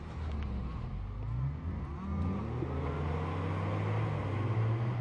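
Engines of two 4x4s running hard under load during a mud recovery: a Lada Niva stuck in a muddy rut with its wheels spinning, pulled out on a tow strap by an Opel Frontera. The engine sound gets louder about half a second in and then holds steady, with the revs rising and falling.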